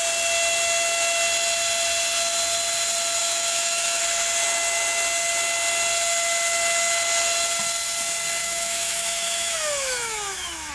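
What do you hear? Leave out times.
Handheld electric paint spray gun running with a steady high whine and an airy hiss.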